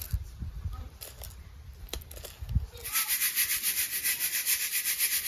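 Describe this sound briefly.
Dry green lentils being sorted by hand on a ceramic plate: scattered small clicks and rustles as the lentils are pushed about.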